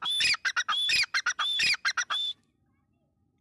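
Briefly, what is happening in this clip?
Gray francolin calling.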